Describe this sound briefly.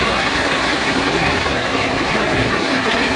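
Steady background noise of a marina: water moving in the harbour, with no distinct event standing out.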